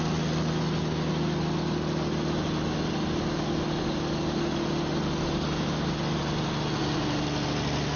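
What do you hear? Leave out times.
Large truck's engine running with a steady low drone over road noise.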